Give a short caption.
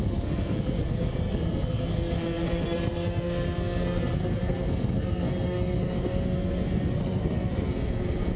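Rotax DD2 125cc two-stroke kart engine at race speed, heard from on board, its pitch sinking and climbing again several times as the kart slows for corners and accelerates out of them.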